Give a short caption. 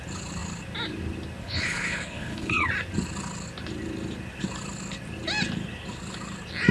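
Soft, steady cat purring under a nursing litter of newborn kittens, which give brief high squeaks now and then.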